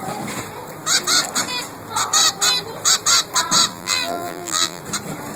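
A three-week-old zebra finch fledgling begging for food with a quick run of about a dozen short, high calls, starting about a second in and stopping about four and a half seconds in.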